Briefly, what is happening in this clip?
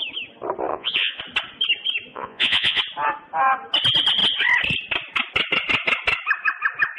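Common myna singing: a rapid, varied run of whistles, harsh chattering notes and clicks with hardly a pause.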